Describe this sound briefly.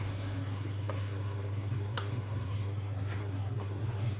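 Raw mutton pieces sizzling in a hot wok, stirred with a wooden spatula that knocks and scrapes against the pan.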